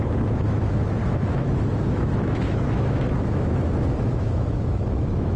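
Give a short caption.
Harley-Davidson Roadster's 1202 cc V-twin engine running steadily at road speed, with wind rushing over the microphone.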